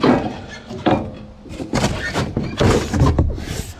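A series of thunks and scuffing scrapes as a large cardboard side panel of a shipping crate is pulled off and handled.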